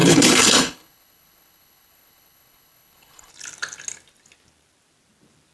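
Kitchen handling sounds as a cucumber mixture is transferred from a bowl into a plastic cup: a short, loud clatter just after the start, then a few faint clinks and scrapes about two-thirds of the way through.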